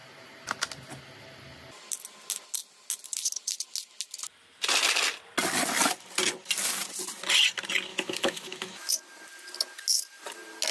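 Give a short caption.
Handling sounds of hard plastic storage organisers and cardboard parcels: sharp clicks, taps and clatters as pieces are set down, turned and fitted together, in clusters with short pauses.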